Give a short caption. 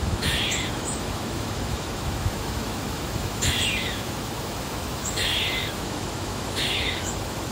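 Gray squirrel alarm calling at a cat.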